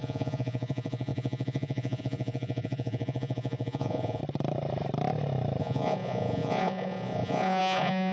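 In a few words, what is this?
motorcycle exhaust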